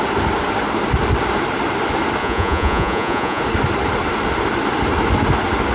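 Steady hiss and low rumble of background noise, with a couple of soft low bumps about a second in and a few fainter ones later.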